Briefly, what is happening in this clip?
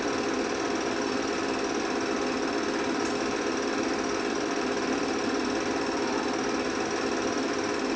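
8 mm film projector running, a steady rapid mechanical clatter that stays even throughout.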